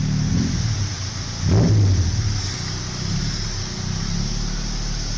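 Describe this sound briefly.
Tofaş sedan's engine running through a loud exhaust at low revs.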